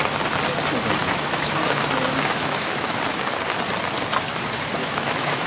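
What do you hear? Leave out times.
Steady hiss of light rain falling on leaves and ground.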